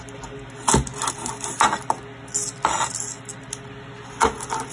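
Chef's knife cutting garlic cloves on a plastic cutting board: about five sharp, unevenly spaced knocks of the blade striking the board.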